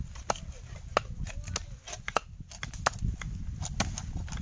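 Cleaver chopping a raw whole chicken on a round wooden chopping board: a quick series of sharp, irregularly spaced chops, about a dozen.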